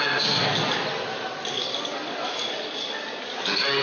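Indistinct talking of people close by, loudest in the first second, then a quieter murmur of voices.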